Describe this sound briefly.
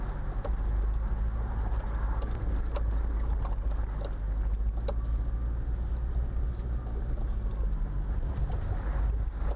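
Vehicle driving over a rough, rutted dirt track, heard from inside the cabin: a steady low engine and road rumble with frequent knocks and rattles as it bumps over the ground.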